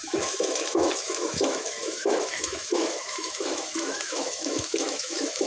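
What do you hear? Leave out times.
Food sizzling in a kadhai (wok) over an open fire: a faint steady hiss with scattered crackles.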